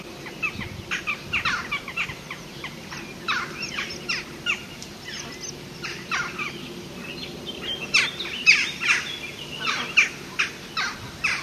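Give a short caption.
Songbirds chirping and singing, many short high calls that come in busy flurries, over a faint steady low hum.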